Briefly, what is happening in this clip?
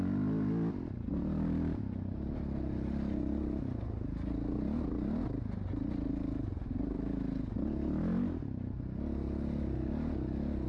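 Yamaha Raptor 700R quad's single-cylinder four-stroke engine through a Yoshimura exhaust, revving up and dropping back again and again as it is ridden.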